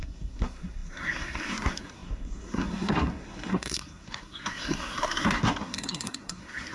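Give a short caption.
Spinning reel being cranked to retrieve a lure, its gears clicking and whirring irregularly.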